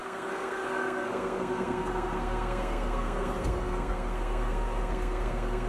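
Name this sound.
tractor engine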